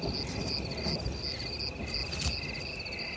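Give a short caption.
Crickets chirping in the night bush.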